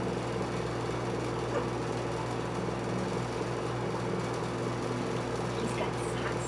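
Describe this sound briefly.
A small motor running with a steady hum.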